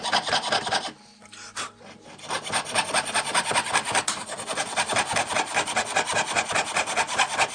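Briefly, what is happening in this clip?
Jeweller's piercing saw cutting through a piece of hammer-hardened cast brass, a rasping back-and-forth of quick, even strokes.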